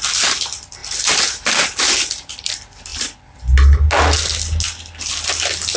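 Plastic packaging crinkling and rustling irregularly as a parcel is pulled and torn open by hand, with a low bump about three and a half seconds in.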